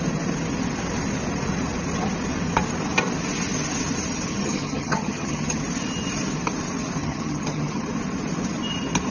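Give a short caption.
Street-stall wok cooking over a gas burner: a steady roar of flame and sizzling gravy, with sharp metallic clacks of a steel ladle striking the wok now and then.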